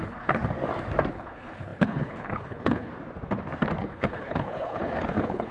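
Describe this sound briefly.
Skateboard wheels rolling on smooth concrete, with a dozen or so sharp clacks and knocks of boards striking the ground scattered throughout.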